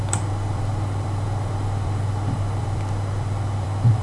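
A single sharp computer mouse click about a third of a second in, over a steady low hum.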